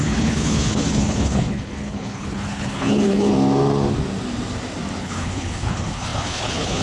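City street traffic: motor vehicle engines running and passing, with one engine rising briefly in pitch about three seconds in.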